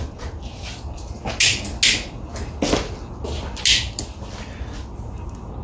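Piezo ignition of a small disposable gas lighter clicking sharply three times, about a second and a half, two and four seconds in, with a softer knock in between.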